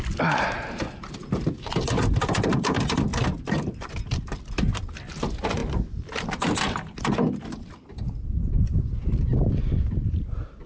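A redfish flopping and thrashing on the floor of a small flat-bottomed jon boat: a rapid, irregular run of knocks and slaps lasting several seconds. It then settles and goes quieter in the second half.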